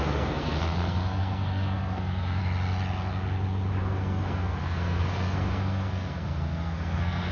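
A boat's engine running steadily, a loud, even low drone.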